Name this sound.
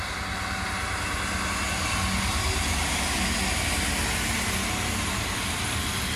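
freight train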